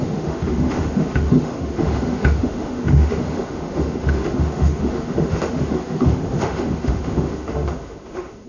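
Front-loading washing machine drum turning a load of Birkenstock sandals in soapy water: a motor hum and sloshing water, with repeated knocks as the sandals drop against the drum. The drum winds down and stops near the end.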